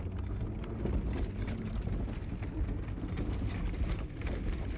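Car driving over a bumpy grass field, heard from inside the cabin: a steady low rumble of engine and ground, with frequent knocks and rattles as the body jolts.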